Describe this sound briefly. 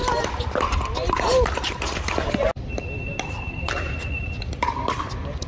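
Pickleball rallies.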